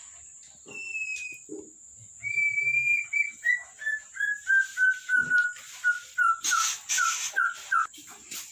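An animal calling in a series of short, high whistled notes, about three a second, falling steadily in pitch before stopping, over a steady high-pitched hum.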